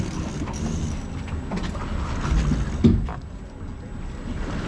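Wind and water noise aboard a fishing boat at sea, with one sharp knock about two and a half seconds in.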